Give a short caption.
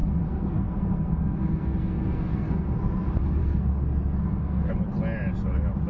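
Supercharged 6.2-litre V8 of a widebody Dodge Charger Hellcat heard from inside the cabin at highway speed, with loud road noise.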